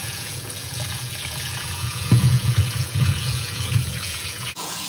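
Kitchen tap running into a plastic tub of potatoes in a stainless steel sink, with uneven splashing and sloshing as hands scrub the potatoes in the water to rub off soil.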